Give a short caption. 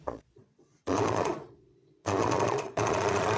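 Janome MyLock overlocker sewing a narrow rolled hem.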